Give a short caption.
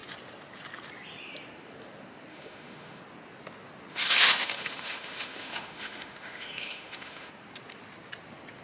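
Dry leaf litter rustling and crackling under hands picking mushrooms off the forest floor, in scattered small clicks with two louder crunching bursts.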